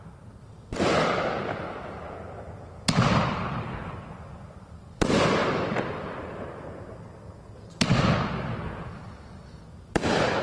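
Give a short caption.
500-gram aerial repeater cake firing 3-inch shells.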